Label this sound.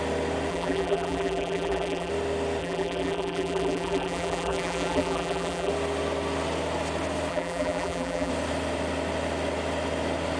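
excavator engine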